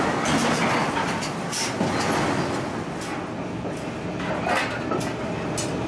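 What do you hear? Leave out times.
Steady machinery rumble with irregular sharp metal clanks of long forging tongs on a red-hot forged steel ring.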